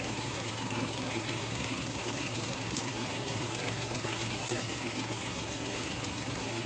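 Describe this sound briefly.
Small boat's engine running steadily at low speed as it idles along.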